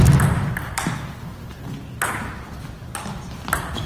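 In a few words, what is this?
table tennis ball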